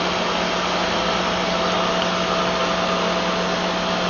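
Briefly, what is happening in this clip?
Steady electric hum of an aquarium pump running, with an even hiss over it.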